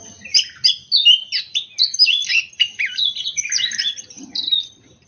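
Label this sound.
thrush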